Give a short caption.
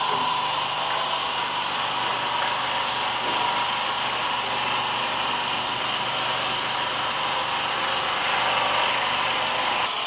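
Steady high whine and hiss of the spinning blades of a multi-blade automatic stone-cutting machine sawing red brick under water spray.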